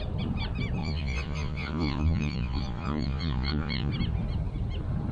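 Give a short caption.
A flock of birds calling: many short, repeated calls in quick overlapping succession, over a low steady rumble.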